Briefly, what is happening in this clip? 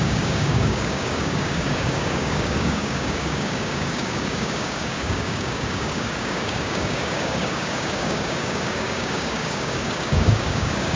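Heavy rain falling steadily, with thunder rolling through it.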